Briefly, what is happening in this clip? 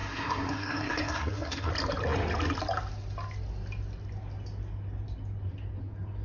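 Toilet flushing.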